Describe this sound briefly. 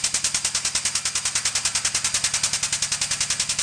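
Air-over-hydraulic 12-ton jack's air pump chattering rapidly and evenly as it pumps the ram out, swinging the tubing bender's die around.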